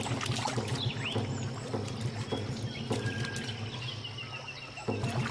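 Water splashing and sloshing in irregular splashes as two male platypuses grapple and thrash at the river surface in a territorial fight.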